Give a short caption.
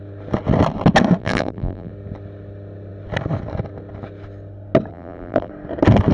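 Aquarium heard through an underwater camera: a steady low hum with evenly spaced overtones, from the tank's running equipment, under clusters of sharp clicks, knocks and scrapes as the camera in its housing is moved about and knocks against the tank's stones and glass.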